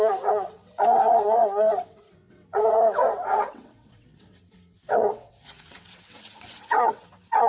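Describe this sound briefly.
American Foxhounds baying at a hole under a log: about ten drawn-out, wavering bawls.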